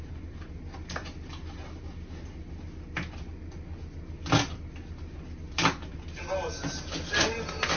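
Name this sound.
cardboard box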